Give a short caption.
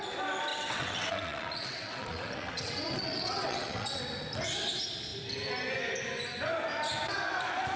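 Basketball game in a gymnasium: the ball bouncing on the hardwood court, mixed with players' voices calling out, all echoing in the large hall.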